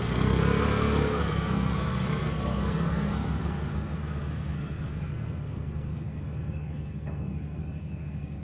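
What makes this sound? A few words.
motor scooter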